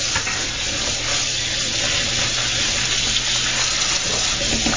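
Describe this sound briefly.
Kitchen faucet running a thin stream of water onto peanuts in a plastic colander in a stainless-steel sink: a steady hiss, with a few faint clicks as the wet peanuts are stirred by hand.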